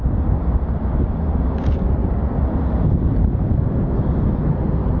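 Steady low rumble of a freight train or locomotives, with one short sharp click about one and a half seconds in.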